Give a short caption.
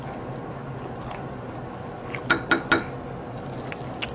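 Close-miked eating sounds: chewing and mouth smacks as chicken stew and boiled cocoyam are eaten by hand, heard as scattered small clicks over a steady low background hum.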